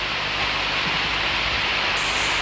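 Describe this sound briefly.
Steady rushing hiss of flowing river water.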